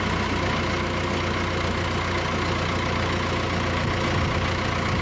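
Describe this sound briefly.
Diesel engine of a Gradall 524 telehandler idling steadily.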